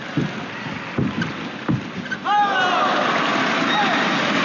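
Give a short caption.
Badminton rally.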